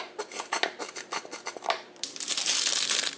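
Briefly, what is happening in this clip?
A nearly empty plastic squeeze bottle of okonomiyaki sauce being squeezed: the plastic crinkles and the last of the sauce spits out with air in short crackly spurts.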